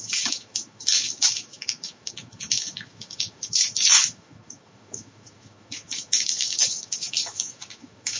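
Irregular crinkling and crackling from hands working candles into a glass candle holder, with one sharper, louder crackle about three and a half seconds in and a short pause a second later.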